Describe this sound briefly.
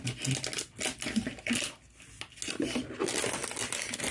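Clear plastic wrapper of a pack of coloured markers crinkling and rustling as it is pulled open and the markers are drawn out, with irregular small clicks of the markers knocking together.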